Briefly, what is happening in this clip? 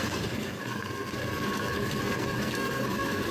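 KitchenAid food processor motor running with its blade chopping onion chunks.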